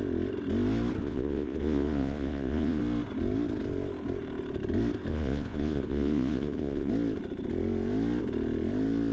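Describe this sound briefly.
2019 KTM 300 XC's two-stroke single-cylinder engine being ridden on the throttle, its pitch rising and falling continually as the rider rolls the throttle on and off.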